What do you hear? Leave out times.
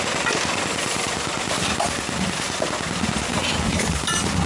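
Ambulance van's engine idling with a rapid, even putter from the exhaust. Over it come a few sharp clacks as the stretcher is handled.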